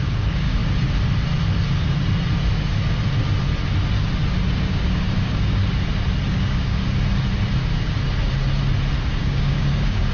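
Boeing 737 MAX flight deck on the takeoff roll: its CFM LEAP-1B engines at takeoff thrust and the wheels rolling on the runway, heard from inside the cockpit as a steady low rumble.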